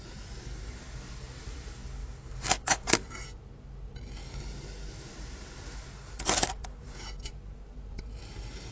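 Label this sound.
knife cutting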